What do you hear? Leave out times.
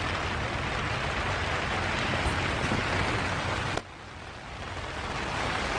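Steady rain falling on the fabric of a tipi hot tent, heard from inside.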